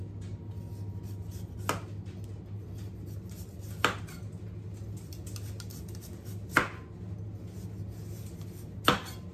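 Kitchen knife slicing through a raw sweet potato and knocking on a wooden cutting board: about six sharp knocks, one every two seconds or so, with three in quick succession near the end. A steady low hum runs underneath.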